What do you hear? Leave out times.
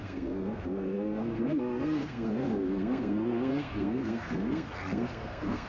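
Several 125cc motocross bikes racing, their engines revving hard and dropping back over and over as the riders work the throttle and shift through the track.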